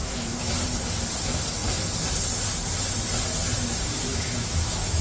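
Steady hissing sizzle of pupusas cooking on a hot griddle.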